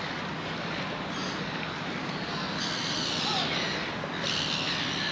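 A steady engine hum under a constant wash of noise, with faint wavering high chirps from about two and a half seconds in.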